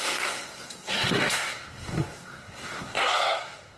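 A man breathing out heavily three times as he lies back on a bed, with the sheets and pillow rustling under him.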